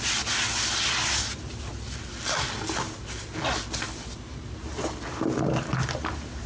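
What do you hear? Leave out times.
Wet squishing and crackling of shaving-cream foam and a soaked sponge being squeezed and kneaded by hand in a sink. It comes in irregular spells.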